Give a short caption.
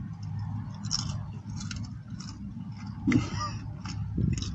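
Chewing and mouth sounds while eating a foil-wrapped burrito, with scattered small clicks and crackles over a steady low hum.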